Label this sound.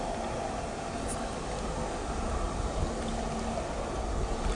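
jet ski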